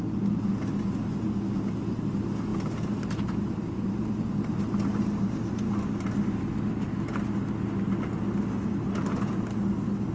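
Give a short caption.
Steady low hum of a jet airliner's engines and cabin noise, heard inside the cabin as the plane rolls slowly on the ground, with a few faint knocks.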